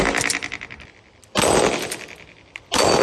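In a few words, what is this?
pistol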